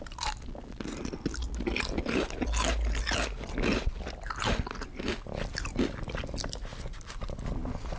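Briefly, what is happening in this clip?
Close-miked eating: a steady run of sharp crunching bites and chewing.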